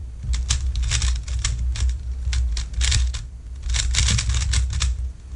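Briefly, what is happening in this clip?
A GAN i Carry Bluetooth smart 3x3 cube being turned rapidly in a timed speedsolve: fast runs of plastic clicking turns.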